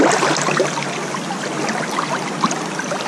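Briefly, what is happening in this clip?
Shallow river current running over a riffle: a steady rushing with small trickles and splashes.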